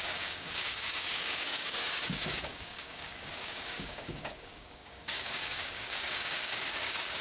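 Plastic packing bag rustling and crinkling as it is pulled out around a 3D printer, in two spells: the first between about a half and two and a half seconds in, the second starting suddenly about five seconds in.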